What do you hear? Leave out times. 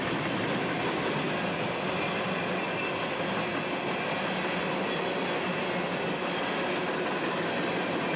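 Freight train of open-top hopper cars rolling past: a steady, loud rumble and rattle of steel wheels on rail.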